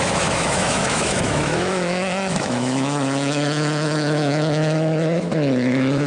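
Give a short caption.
Rally cars at full throttle on a gravel stage, their engines revving up and dropping back again and again through gear changes as they pass, over the hiss of tyres and thrown gravel.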